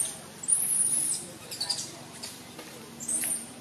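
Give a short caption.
Baby macaque screaming for its mother.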